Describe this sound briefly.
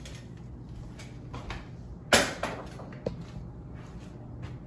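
A few light knocks and clatters of household items being handled and set down on a kitchen counter.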